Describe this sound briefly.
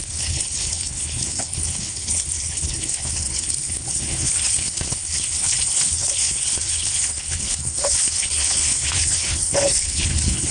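Sliced onion sizzling steadily in melted butter in a frying pan over a wood fire, with occasional pops.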